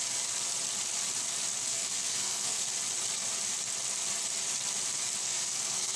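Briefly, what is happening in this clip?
Top-loading washing machine filling: a stream of water gushing steadily from the fill spout into the tub, splashing onto wet clothes and rising water.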